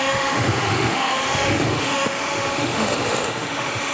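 Electric hand mixer running steadily with a motor whine, its beaters working cookie dough in a glass bowl.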